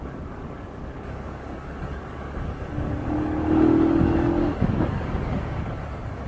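Motorcycle engine running in slow city traffic, with a steady low rumble; about two and a half seconds in, a louder steady tone comes up for about two seconds, then fades.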